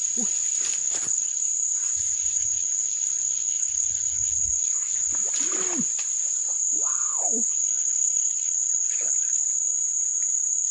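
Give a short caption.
Swamp insects in a continuous high-pitched chorus that holds one steady tone.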